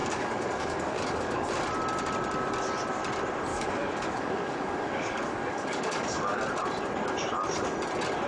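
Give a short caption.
Cabin noise of a city bus on the move: a steady rush of engine and road noise with scattered rattles and clicks.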